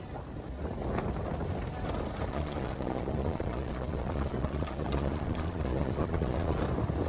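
Safari 4x4 driving on a gravel road: a steady rumble of engine and tyres with many small rattles and clicks from the loose surface, and wind buffeting the microphone at the open roof hatch.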